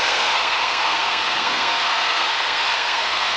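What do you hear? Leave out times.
Steady hiss of a light airplane's in-flight cabin noise heard through the headset and intercom audio feed, even and unbroken with no voices.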